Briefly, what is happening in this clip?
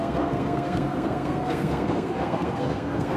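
Jomo Electric Railway train, a former Keio Inokashira Line car, accelerating: its traction motor whine climbs steadily in pitch over the running rumble, with wheels clicking over rail joints, heard from inside the car.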